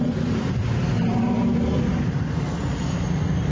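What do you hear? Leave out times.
Road traffic passing beneath a footbridge: cars, vans and trucks running by in a steady stream, their engine notes rising and falling as they pass.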